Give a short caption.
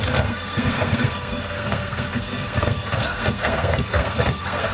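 Electric hand mixer running steadily, its beaters churning cake batter in a bowl.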